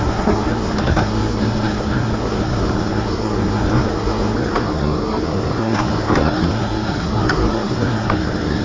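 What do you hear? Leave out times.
Case 125B tracked excavator's diesel engine running steadily as it digs, with scattered knocks and clunks as the bucket works through earth and roots.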